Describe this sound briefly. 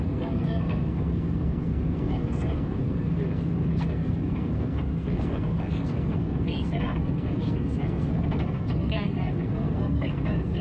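Steady low rumble and hum of a moving train heard inside the passenger carriage.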